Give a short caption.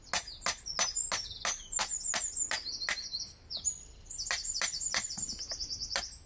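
Drawknife scraping along a sycamore axe handle.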